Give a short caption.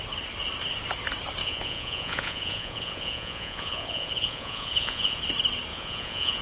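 Steady chorus of insects trilling in fast pulses, a high trill with a higher one above it, with a few short sharp clicks now and then.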